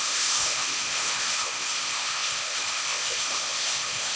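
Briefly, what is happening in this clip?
Steady hiss of aquarium water and air bubbling from the tank's filtration and aeration, with a few faint ticks scattered through.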